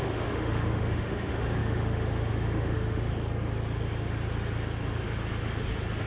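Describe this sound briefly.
Steady engine and road noise from a vehicle driving along a town street.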